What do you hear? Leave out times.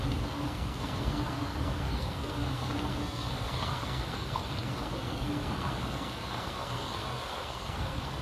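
Sea waves washing against the rocks at the foot of a cliff.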